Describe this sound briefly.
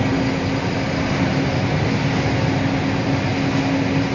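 Lorry on the move: steady engine hum with continuous road noise.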